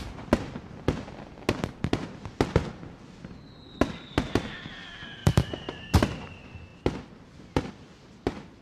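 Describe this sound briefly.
Big fireworks display.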